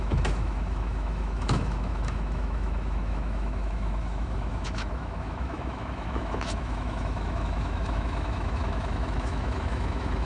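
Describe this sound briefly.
Mack MR rear-loader garbage truck's diesel engine idling, with trash cans knocking against the hopper now and then.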